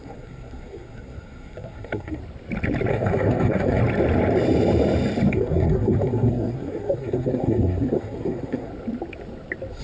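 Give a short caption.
Muffled underwater sound through a dive camera's housing, with swelling, gurgling stretches of scuba exhaust bubbles.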